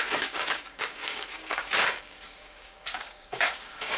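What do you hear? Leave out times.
A padded paper mailer envelope being handled and torn open by hand.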